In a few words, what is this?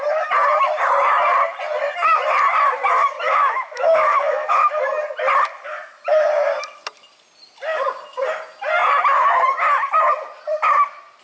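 dog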